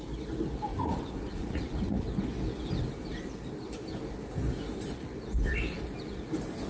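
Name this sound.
bird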